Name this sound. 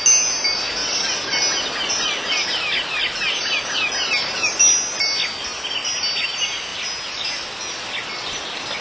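wind chime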